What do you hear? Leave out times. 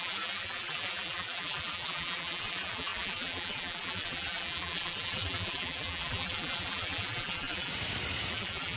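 Steady hiss of compressed air blowing from a compressor's air hose run into the mine tunnel to push out the gas.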